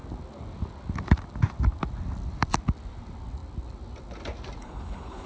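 Front door with a metal security screen being unlatched and opened: a quick cluster of sharp latch and handle clicks and knocks about one to two and a half seconds in.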